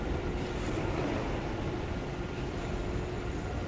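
Steady low rumble and hiss of a large, nearly empty shopping mall's background noise, most likely its air-conditioning, with a faint steady hum and no distinct events.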